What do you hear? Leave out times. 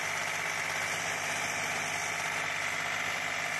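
Eicher 485 tractor's three-cylinder diesel engine running hard and steady under heavy load, straining to drag a sand-laden trolley stuck in loose sand with its front wheels lifted off the ground.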